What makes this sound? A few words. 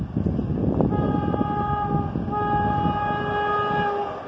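subway train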